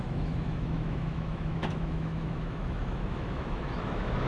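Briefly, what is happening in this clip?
Heavy diesel truck engine running steadily, with scattered knocks and clanks.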